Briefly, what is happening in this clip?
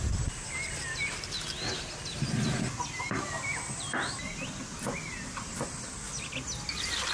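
Hands squeezing and kneading wet minced meat in an enamel bowl, with irregular squelches, soft clicks and a few dull knocks against the bowl.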